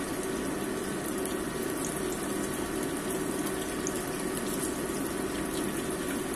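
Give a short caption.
A seasoned fish piece shallow-frying in hot oil in a wok: a steady sizzle with scattered small pops.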